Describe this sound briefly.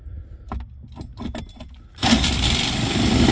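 A 20V cordless drill turning a 3-inch hole saw through a hard plastic cupholder, set to a higher speed. A few light handling clicks come first.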